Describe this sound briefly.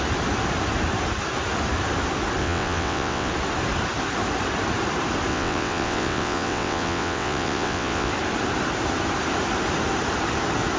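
Torrential monsoon rain pouring down in a loud, steady hiss that does not let up.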